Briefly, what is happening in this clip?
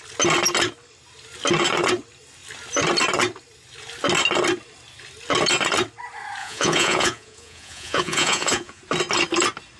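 Miniature DIY hand pump worked by its handle, giving a short clinking, splashy burst with each stroke.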